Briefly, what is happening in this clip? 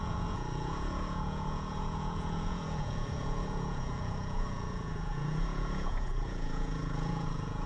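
Yamaha WR250R motorcycle's single-cylinder four-stroke engine running under way, its revs rising and falling again and again.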